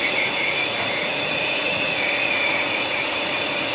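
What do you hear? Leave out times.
H&L compact electric high-pressure washer (jet cleaner) running steadily with an even motor whine.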